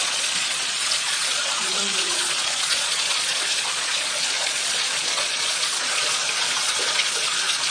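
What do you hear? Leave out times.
Bathtub tap running steadily, a continuous even hiss of water.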